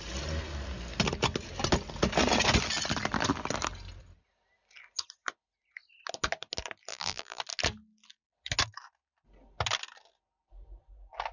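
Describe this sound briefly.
Car tyre crushing brittle objects such as a ceramic figurine, a clay pot and plastic toys: a series of cracking and crunching bursts.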